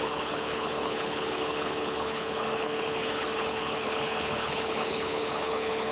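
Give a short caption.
Cessna 172 SkyHawk II's four-cylinder Lycoming engine and propeller droning steadily in cruise, heard from inside the cabin.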